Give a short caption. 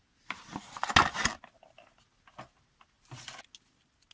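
Small metal rotary-tool bits and attachments clicking and rattling as one is taken from its plastic case and fitted into a flexible-shaft handpiece.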